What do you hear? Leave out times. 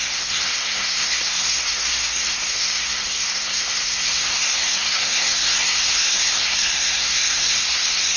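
Pieces of scad fish frying in hot oil in a wok: a loud, steady sizzle.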